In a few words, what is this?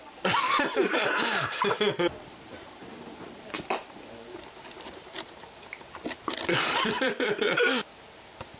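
human voice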